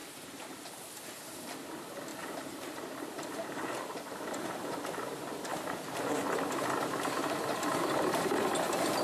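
South African Railways Garratt narrow-gauge steam locomotive approaching and passing with its train: steam hiss and the chuff of its exhaust grow steadily louder, stepping up about six seconds in, with a light rhythmic ticking of wheels and motion near the end.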